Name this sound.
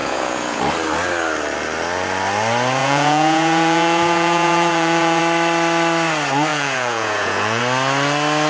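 chainsaw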